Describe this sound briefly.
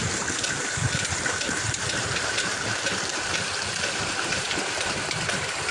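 Old diesel engine running steadily as it drives an irrigation water pump, with a rush of pumped water over a fast run of knocks.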